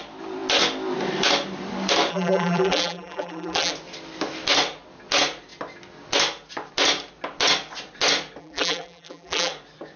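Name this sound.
nail gun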